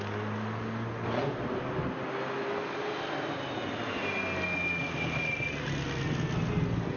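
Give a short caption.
Cars driving past one after another on a tarmac road, their engine notes dropping in pitch as each goes by, over steady tyre and road noise.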